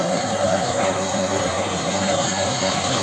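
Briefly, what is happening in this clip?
Komatsu PC450LC-7 excavator's diesel engine running steadily.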